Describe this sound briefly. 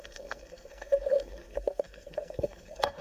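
Muffled underwater water noise picked up by a submerged camera, with a continuous churning hum and many scattered sharp clicks and crackles.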